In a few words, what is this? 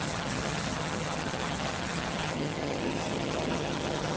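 ocean surf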